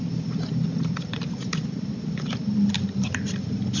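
Hands handling a small cardboard product box, giving scattered light clicks, taps and scrapes of card over a steady low hum.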